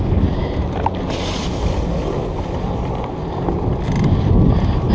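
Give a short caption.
BMX bike rolling over pavement: a steady tyre rumble with wind on the microphone, broken by scattered sharp knocks and rattles from the bike going over bumps and joints.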